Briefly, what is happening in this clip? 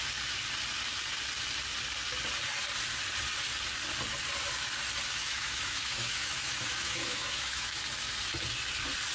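Chicken pieces sizzling steadily in a pan while being stirred, with a few sharp knocks of the utensil against the pan.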